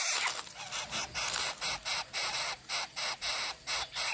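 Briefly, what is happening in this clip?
Coucal nestlings hissing and rasping in a fast, steady series of harsh noisy calls. The chicks are begging at the nest while one struggles to swallow its food.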